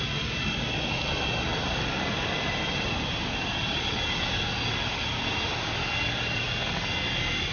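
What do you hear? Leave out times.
Boeing 727-200 freighter's three Pratt & Whitney JT8D turbofans running at taxi power: a steady high whine over a low rumble.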